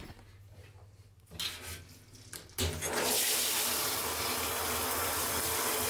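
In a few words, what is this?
shower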